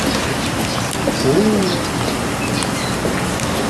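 A pigeon cooing faintly once, about one and a half seconds in, over quiet outdoor background with a few light clicks.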